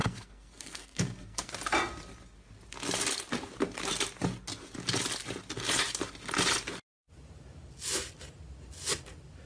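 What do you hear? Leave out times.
Hands squeezing, stretching and pressing slime, including slime packed with foam beads, make a dense run of small crackles and pops.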